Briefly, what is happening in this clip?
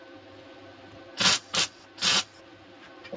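MIG welder stitch-welding car-body sheet steel.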